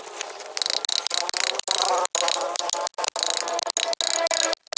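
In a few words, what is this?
wood carving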